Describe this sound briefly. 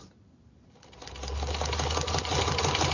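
Sewing machine running in three long runs of fast, even stitching with a low motor hum underneath.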